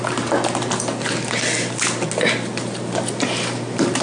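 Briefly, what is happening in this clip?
Soft slime being squeezed and kneaded by hand: irregular small clicks and pops.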